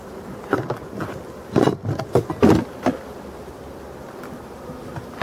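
Black honeybees buzzing steadily around an open hive, with a burst of loud short knocks and rustles from about a half to two and a half seconds in as the wooden hive cover and plastic sheet are handled, and a couple more near the end.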